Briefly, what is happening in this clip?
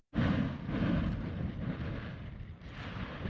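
Mount Yasur volcano erupting: a continuous low rumbling roar from the crater as lava spatter is thrown up, mixed with wind buffeting the microphone.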